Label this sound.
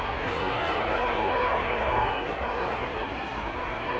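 jet engine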